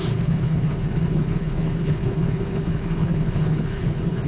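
Automatic car wash machinery running during the soap stage, heard from inside the car's cabin: a steady mechanical hum with a constant tone over it.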